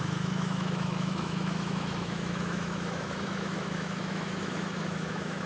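A small engine running steadily at an even idle, a low, unchanging hum.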